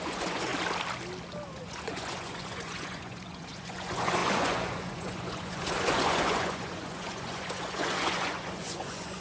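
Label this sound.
water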